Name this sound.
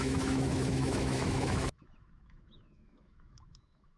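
boat motor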